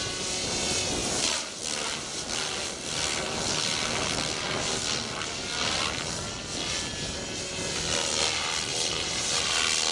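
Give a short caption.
Radio-controlled model helicopter flying aerobatics: a continuous rotor and motor whine that keeps sweeping up and down in pitch as it manoeuvres.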